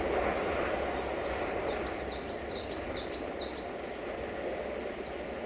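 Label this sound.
bird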